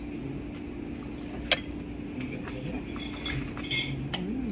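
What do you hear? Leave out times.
Spoons and forks clinking against plates and dishes at a meal table.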